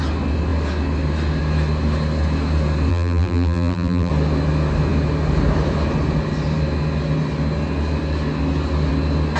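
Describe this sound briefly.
Bartholet telemix lift station machinery running, a steady low mechanical hum with several held tones as chairs and gondola cabins travel through the terminal.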